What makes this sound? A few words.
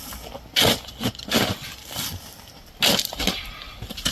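hand tool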